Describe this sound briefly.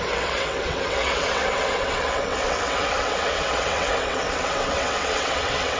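Steady hiss of a handheld gas torch flame playing on a small crucible, melting silver scrap.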